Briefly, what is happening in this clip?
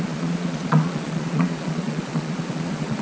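Sit-on-top fishing kayak under way: a steady low hum with scattered light knocks and slaps carried through the hull.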